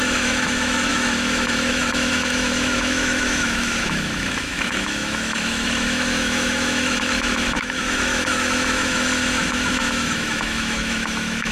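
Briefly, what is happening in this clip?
ATV engine running at a fairly steady speed under way.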